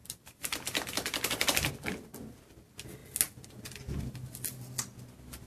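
A small paper packet of dry yeast being handled and torn open: a dense run of crinkling clicks for about a second, then scattered clicks and taps.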